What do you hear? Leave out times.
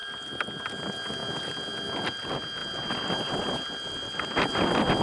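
Small waves slapping and splashing against a kayak hull in the wind, over a steady high-pitched whine from the Jackson Flex Drive E electric motor.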